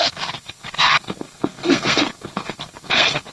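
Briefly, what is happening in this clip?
Foam sleeping mat and nylon dome-tent fabric rustling and scraping as the mat is folded and pushed in through the tent door, in irregular short bursts with brief pauses between them.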